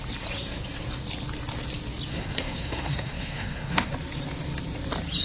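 Footsteps on concrete paving, heard as scattered short clicks, with a few brief bird chirps over a steady low hum.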